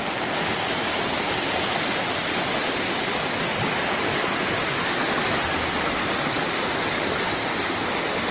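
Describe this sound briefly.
Shallow, fast mountain stream rushing over rocks and boulders: a steady, even rush of water.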